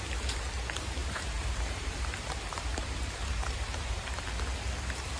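Heavy rain falling steadily, with scattered raindrops ticking close by.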